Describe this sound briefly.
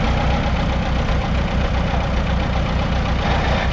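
1937 Allis-Chalmers M crawler's 4.9-litre four-cylinder petrol/TVO engine running steadily with an even low beat.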